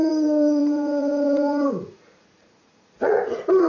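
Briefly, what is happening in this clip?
Dog howling: two long howls.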